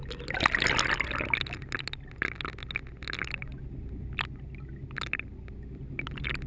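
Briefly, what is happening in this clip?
Water sloshing and splashing around an action camera as it is dipped at the sea surface and pushed under.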